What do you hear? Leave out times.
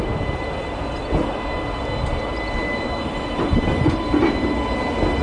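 Island Line Class 484 electric train rolling slowly, with a low rumble, a steady electric whine, and a few clicks as its wheels cross rail joints.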